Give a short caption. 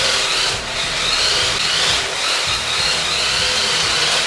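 Small electric motor of a 1/10-scale 4WD RC drift car whining, its pitch rising and falling again and again as the throttle is worked, with a few brief dips where it lets off.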